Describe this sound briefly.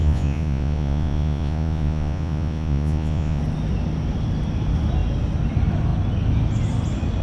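Outdoor ambience.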